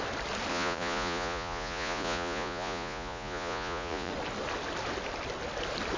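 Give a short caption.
Sea water sloshing and splashing in a continuous wash, with small irregular swells and no breaks.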